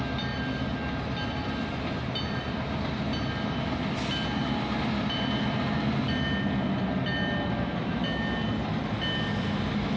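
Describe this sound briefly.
CN freight train's diesel locomotives rumbling past a level crossing, with the crossing's warning bell ringing in a fast, even beat over them.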